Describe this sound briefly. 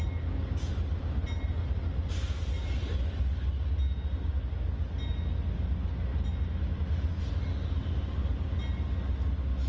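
Amtrak diesel passenger locomotive running with a steady low rumble at the platform.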